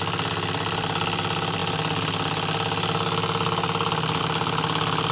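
PM Research Peanut Rider hot-air engine running on its first run, its linkage and flywheel making a fast, even mechanical clatter that grows slightly louder. The owner judges it a good runner.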